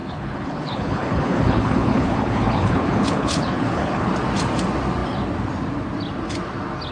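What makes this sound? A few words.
traffic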